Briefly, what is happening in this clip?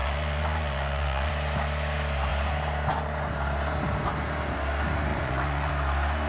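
Engine of a wheeled post-driver rig running steadily.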